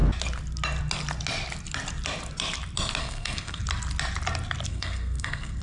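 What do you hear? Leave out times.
A metal spoon stirring and scraping in a glass bowl of thick yogurt and grated cucumber, with quick irregular clinks of metal on glass.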